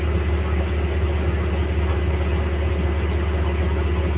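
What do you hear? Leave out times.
A steady low hum, like a motor or fan running, with no change in pitch or level.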